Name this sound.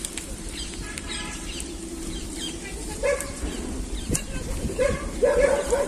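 animal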